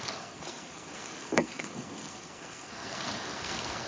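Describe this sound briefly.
Food sizzling and bubbling in a large steaming pan over a fire, a steady watery hiss. A few sharp knocks cut in.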